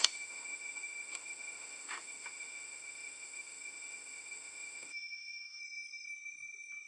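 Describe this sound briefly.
Crickets and other night insects trilling steadily at several pitches.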